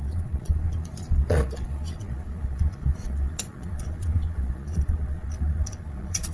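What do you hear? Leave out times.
Small clicks and taps of a plastic model kit being handled, with metal tweezers touching the plastic parts.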